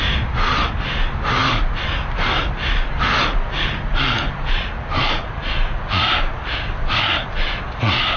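A runner's hard, rhythmic breathing, about two heavy breaths a second with some huffed, voiced exhales, from exertion near the end of a fast 5k run; a steady low rumble lies underneath.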